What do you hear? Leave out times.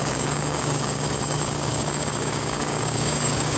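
F450 quadcopter's brushless motors and propellers running steadily in flight, heard from the camera mounted on the frame: a loud low buzzing hum with a thin high whine above it, the pitch shifting slightly as the throttle changes.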